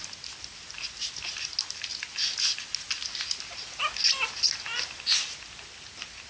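Newborn puppies suckling at their mother: faint wet clicking and smacking from the nursing, with a few short high squeaks a little past the middle.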